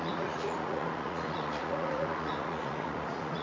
Soundscapes > Urban
Some workers leaf blowing around my building regardless if there are leaves or not.
field-recording, noise-pollution, work, annoying, motor, noise, urban, fall, machine, city